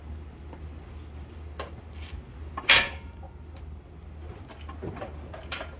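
Metallic clanks and clinks from a hoist chain and the engine shifting as an engine is lifted out of a car's engine bay, with one loud ringing clank just before three seconds in.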